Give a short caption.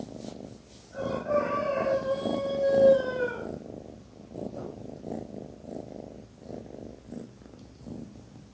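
Kitten purring softly while being stroked, a low pulsing murmur.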